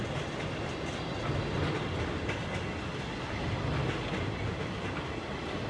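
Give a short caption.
Intermodal freight train of container flat wagons rolling steadily past.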